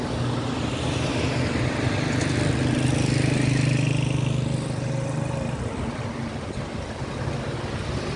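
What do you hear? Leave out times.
City street traffic.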